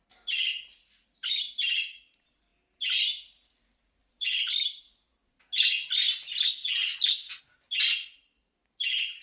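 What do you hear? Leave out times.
Budgerigar chirping and chattering.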